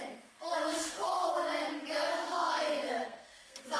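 A class of children speaking an alliterative German poem together in chorus, in rhythmic lines with short breaths between them.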